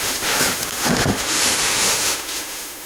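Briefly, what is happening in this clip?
A nylon hiking backpack and its packed gear being handled and rummaged through: fabric rustling and scrunching, with several dull knocks and thumps as items shift against each other.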